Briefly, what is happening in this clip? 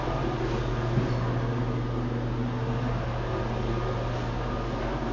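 Steady mechanical hum of a running motor.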